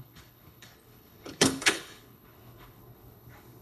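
Jeep Wrangler YJ driver's door slammed shut, two sharp hits about a quarter second apart as it closes and the latch catches, about one and a half seconds in. The door has been bent to fit and is tight, so it has to be slammed to latch.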